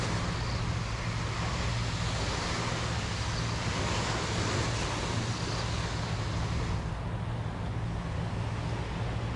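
Wind rumbling on the microphone over the wash of small waves breaking on the beach, a steady noise. The hiss of the surf drops away about six and a half seconds in, leaving the low wind rumble.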